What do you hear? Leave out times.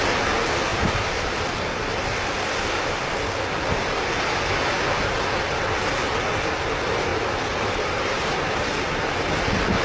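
Steady roaring rush of a burning oil-well blowout, gas and flame jetting uncontrolled from the well, with a few faint knocks.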